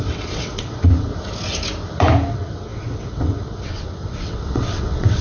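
Knife cutting raw potatoes into homemade fries, with irregular knocks and rustling on the board. The loudest knock, about one and a half seconds in, rings briefly.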